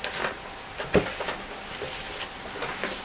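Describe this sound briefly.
A sheet of printer paper being folded and creased by hand: faint scattered rustles and scrapes as fingers press and run along the fold.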